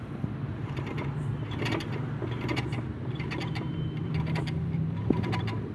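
A steady low mechanical hum with scattered light metallic clicks and taps, and one sharper knock about five seconds in.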